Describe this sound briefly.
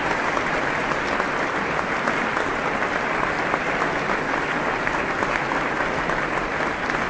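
An audience applauding.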